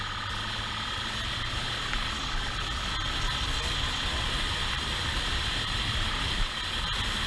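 Motorcycle running at speed, its engine mixed with heavy wind rush over the mounted camera's microphone and a steady high whine, with a few small knocks.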